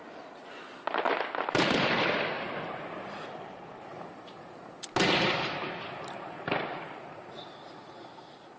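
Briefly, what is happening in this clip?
Aerial firework shells bursting in a display.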